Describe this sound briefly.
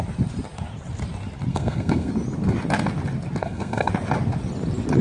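Hoofbeats of a horse cantering and jumping on an arena's sand footing.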